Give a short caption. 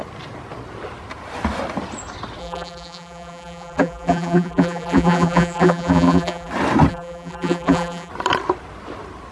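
A goat kid butting and nosing a cardboard box on a wooden pallet: two spells of knocks, scuffs and rattling cardboard.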